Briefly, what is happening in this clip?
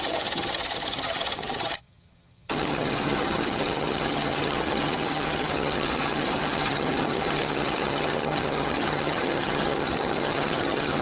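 A steady rapid mechanical whirring with hiss and a low hum.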